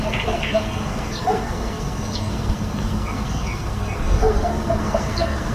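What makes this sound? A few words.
bird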